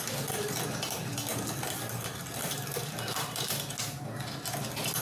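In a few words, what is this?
whisk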